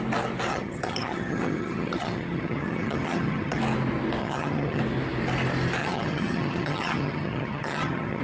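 Metal spoon stirring thick infant-cereal porridge in a ceramic bowl, scraping and clinking against the sides in an irregular run of strokes, over a steady low hum.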